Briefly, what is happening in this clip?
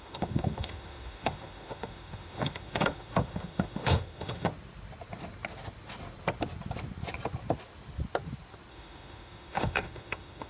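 Hands fitting a VW Golf Mk4 fuel pump module and its plastic lock ring into the tank opening: scattered plastic clicks, knocks and rubbing.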